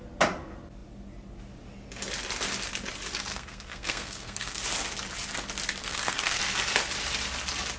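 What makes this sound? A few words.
plastic bag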